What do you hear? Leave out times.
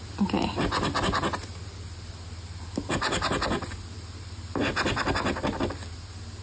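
A coin scratching the silver coating off a paper scratch lottery ticket in short strokes.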